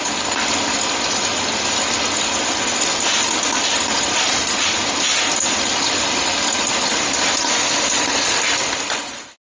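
Cooking on a gas stovetop: a steady sizzling hiss with scattered small crackles as a flour tortilla cooks on a hot steel comal next to a pot of bubbling meat. The sound cuts off abruptly near the end.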